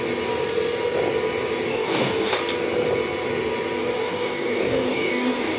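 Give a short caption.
Electric hand mixer beating cupcake batter.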